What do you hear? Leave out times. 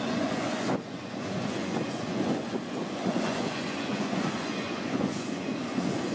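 Intermodal freight cars of a Florida East Coast Railway train rolling past at speed: a steady, loud rumble of steel wheels on rail, with rhythmic clicks as the wheels cross rail joints and a faint high wheel squeal at times.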